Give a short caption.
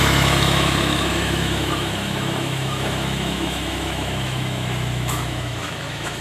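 Small motorcycle engine running as the bike pulls away.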